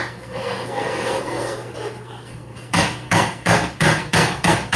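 A kitchen utensil clacks and scrapes in a cooking pot, then knocks sharply against it about eight times, roughly three strikes a second.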